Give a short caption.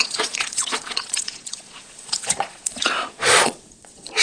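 Close-miked eating of spicy ramen noodles: several long, loud noodle slurps.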